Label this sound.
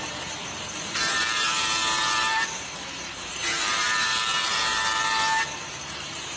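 welder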